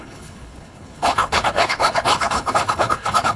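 Coin scraping the latex coating off a scratch-off lottery ticket in quick back-and-forth strokes, starting about a third of the way in.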